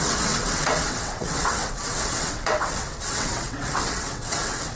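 Paint roller rolling flat white top coat across a textured drywall ceiling: a rubbing, hissing sound that swells and fades with each stroke. A couple of sharp clicks come through as the strokes turn.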